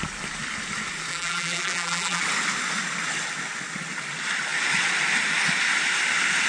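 Shallow surf washing in over sand between boulders: a steady rushing hiss of water that swells louder about halfway through.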